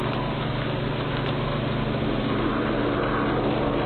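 Steady drone of a helicopter passing overhead, heard through a Ring security camera's microphone, which cuts off the high end.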